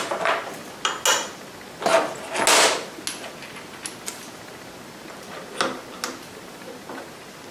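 Small metal workshop parts (steel pins, a steel square, a brass key and an aluminium block) being picked up and set down on a workbench: a run of sharp metallic clicks and clinks, the loudest about two and a half seconds in, then a few fainter taps.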